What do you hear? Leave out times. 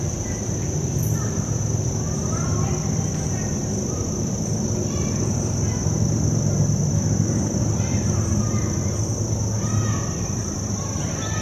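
Steady high-pitched insect chorus, a continuous buzzing trill, over a low background rumble, with short clusters of chirping calls now and then.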